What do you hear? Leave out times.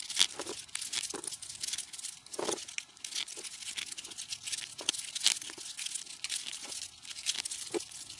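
Folded paper units of a 3D origami model rustling and crackling as they are handled and slotted into one another, in a dense run of quick, dry crackles and clicks.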